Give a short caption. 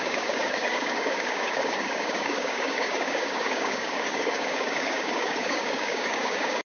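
Small rocky mountain creek rushing and splashing steadily over and between boulders.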